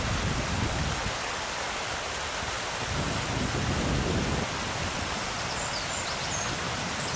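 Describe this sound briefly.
Wind buffeting the microphone over a steady rush of sea surf.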